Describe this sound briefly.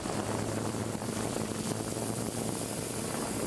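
Quadcopter drone's motors and propellers humming steadily in flight, heard from its onboard camera, with wind rushing over the microphone.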